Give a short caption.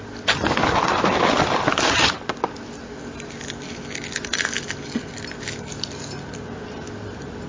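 Pinches of a seed mix with pumpkin seeds, coconut and chia seeds dropping by hand into a glass mixing bowl of oats, with light scattered clinks and ticks.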